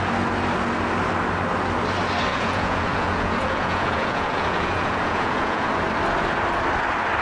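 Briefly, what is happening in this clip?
Train rolling past.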